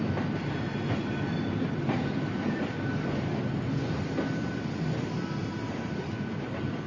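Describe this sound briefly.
Electric suburban trains running, heard from aboard one of them: wheels rumbling and clattering over rail joints and points, with brief wheel squeals on the curves and a steady high tone throughout.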